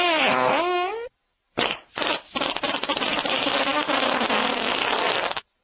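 A run of fart sounds. First comes a pitched fart that wavers down and up for just over a second, then a short blip, then a long sputtering, fluttering fart lasting about three and a half seconds.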